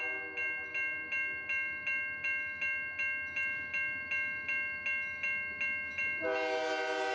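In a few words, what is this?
train horn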